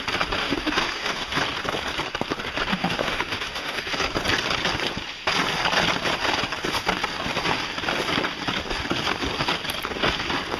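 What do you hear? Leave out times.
Steady crunching of footsteps in Kahtoola MICROspikes on hard-packed snow, mixed with fleece clothing rubbing against the microphone.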